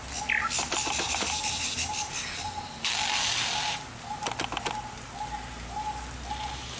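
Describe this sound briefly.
Male superb lyrebird singing during its tail-fanned display.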